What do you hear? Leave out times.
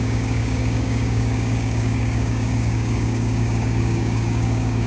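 Tractor-powered threshing machine running steadily while threshing sunflower heads, the tractor engine and the thresher's drum and fan making one even drone with a strong low hum.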